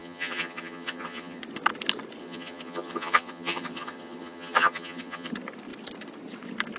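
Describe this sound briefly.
Close-miked eating sounds: bites of crisp deep-fried battered pork (tangsuyuk) crunching and being chewed, and jjajangmyeon noodles slurped from chopsticks. They come as a string of small crackles and clicks.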